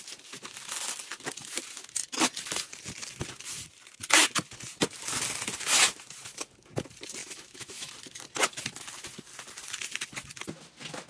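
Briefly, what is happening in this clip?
A parcel being packed by hand into a cardboard box.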